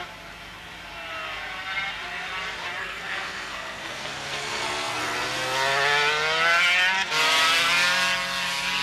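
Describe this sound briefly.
Two-stroke Grand Prix racing motorcycle engines at high revs, the pitch climbing through the gears and dropping again as the bikes pass and brake for corners. The sound jumps abruptly at several cuts between shots.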